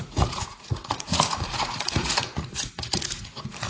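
Wrapped trading-card packs crinkling and tapping as they are taken out of a cardboard hobby box and stacked on a table: a run of irregular rustles and light clicks.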